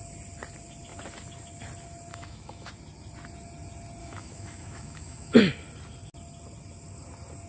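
A steady, high-pitched chorus of night insects, with scattered light clicks and rustles in the first few seconds. About five and a half seconds in comes one loud, short sound that falls steeply in pitch.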